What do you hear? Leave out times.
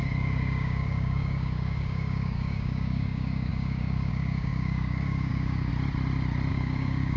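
Yamaha MT-09's 847 cc inline three-cylinder engine idling steadily.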